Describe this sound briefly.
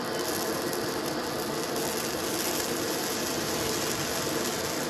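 Handheld butane torch burning steadily with a rough, even hiss as its flame plays into a small steel can.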